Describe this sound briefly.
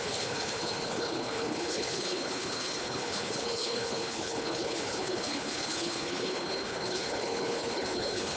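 Vacuum cleaner switching on.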